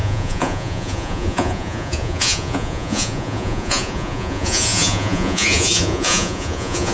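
Metal spoon scraping chopped vegetables off a stainless steel plate into a steel bowl: irregular sharp clinks of spoon on steel with a few short scrapes.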